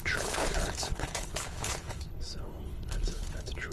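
Cellophane wrapper of a baseball-card rack pack crinkling and crackling as cards are pulled out of it by hand. It is densest and loudest in the first two seconds, then turns into softer, sparser rustling.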